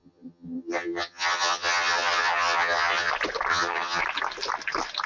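Audience applause: clapping from many hands starts about a second in and quickly fills out into steady, dense applause.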